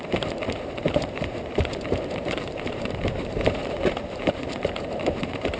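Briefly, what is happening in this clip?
A runner's footsteps on a dirt trail, sped up into a fast, irregular patter of short crunches.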